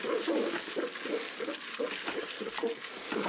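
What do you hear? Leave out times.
Wooden spoon stirring cooked pasta twists and tomato paste in a Cookeo multicooker's inner pot: quick, rhythmic stirring strokes with light scrapes of the spoon against the pot.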